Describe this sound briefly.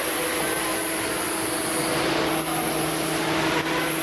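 TIG welding: a steady hiss from the torch over a constant hum.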